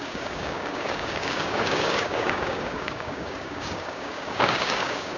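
Tarp fabric rustling as it is handled and pegged down, with steps crunching in powder snow; the rustle swells about one and a half seconds in and again about four and a half seconds in.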